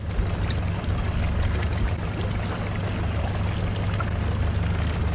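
Fishing boat's motor running steadily at trolling speed, a low hum with the rush of water and wind over it.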